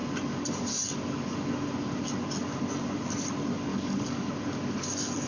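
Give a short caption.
Paper and card stock rustling and scraping in short bursts as the flaps and tags of a handmade exploding box card are handled, over a steady background hum.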